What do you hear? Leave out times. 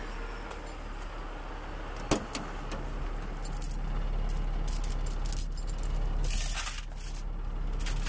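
A truck running with a steady low hum.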